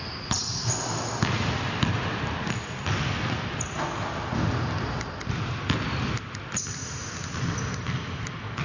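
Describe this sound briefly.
Basketball bouncing and being dribbled on a hardwood gym floor in irregular thuds, with brief high sneaker squeaks on the court.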